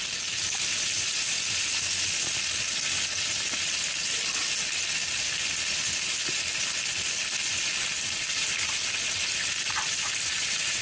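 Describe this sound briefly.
Skewered chicken thigh pieces sizzling on a small grill plate over a portable gas burner: a steady frying hiss with a few faint pops.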